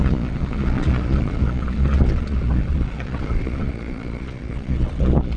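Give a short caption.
Wind buffeting an action camera's microphone over the rumble and rattle of a mountain bike descending a dirt trail at speed, with frequent knocks from the bike hitting bumps.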